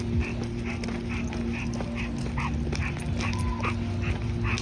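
A dog panting quickly, about two to three breaths a second, with a brief whine about three and a half seconds in.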